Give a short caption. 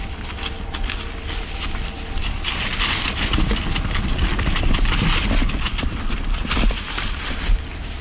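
Mountain bike descending a rocky dirt trail: tyres crunching over stones, the bike rattling with frequent sharp knocks, and a low rumble of wind on the microphone.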